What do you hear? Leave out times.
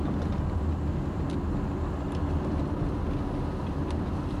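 Steady low rumble of a car driving on a paved road: engine and tyre noise heard from inside the moving car, with a faint steady whine above it.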